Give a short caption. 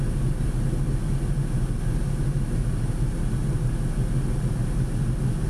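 Car driving at road speed, heard from inside the cabin: a steady low drone of engine and tyre noise.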